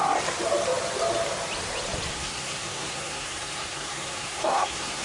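English White coturnix quail hen calling: a short call at the start trails off into a few softer, lower notes, and a second short call comes near the end.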